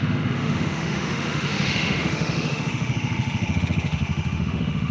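A nearby engine running steadily at a constant speed, a fast even chugging.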